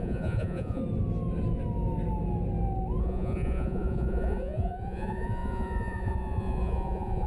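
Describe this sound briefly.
Emergency-vehicle siren sounding a slow wail.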